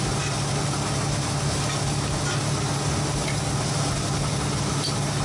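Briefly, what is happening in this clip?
Steady low hum of a running engine, with a few faint ticks over it.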